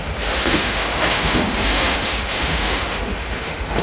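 Cardboard box flaps and inner cardboard lid rubbing and scraping against each other as the box is opened by hand. A continuous papery scraping starts about half a second in and comes in small surges.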